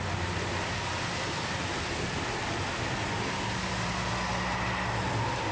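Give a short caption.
Heavy rain hissing steadily with wet-road traffic, as a tour bus's engine hums low and drives past.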